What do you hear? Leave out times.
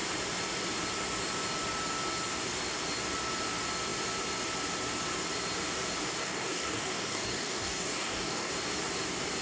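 Industrial plant machinery running steadily: an even roar with a few thin, steady high-pitched whines over it.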